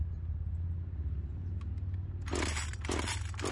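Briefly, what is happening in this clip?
Echo CS-2511P top-handle two-stroke chainsaw being pull-started.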